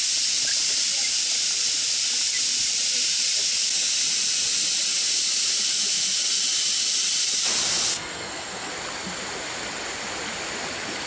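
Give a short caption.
Steady outdoor hiss with no distinct events.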